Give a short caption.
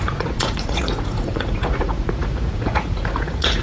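Close-miked eating: a person biting and chewing tteokbokki rice cakes in spicy sauce, with irregular sharp crunches from the crispy fried potato.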